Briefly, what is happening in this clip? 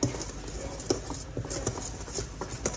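Small wire whisk stirring a dry flour mix in a stainless steel bowl, with quick, irregular taps and scrapes of the wires against the metal.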